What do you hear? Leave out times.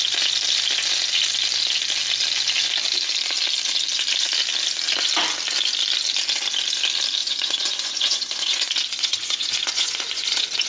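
Breaded fish fillets sizzling in hot oil in a nonstick frying pan: a steady crackling hiss.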